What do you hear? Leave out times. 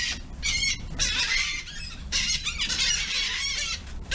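A flock of seagulls calling close by, many overlapping squawks in a dense, constant chorus.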